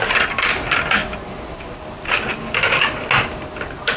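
Tripod legs being collapsed: the buckle-style leg locks clicking open and the telescoping leg sections sliding down. The sound comes in two bursts of clicks and rattles, about a second each, the second starting a little after two seconds in, each ending in a sharper knock.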